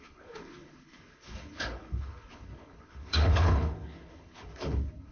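A few separate knocks and thumps, the heaviest and loudest about three and a half seconds in.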